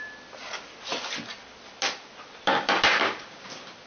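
A clear plastic stay-wet palette box being handled and set down: a single sharp knock about halfway through, then a quick cluster of clattering knocks near the end.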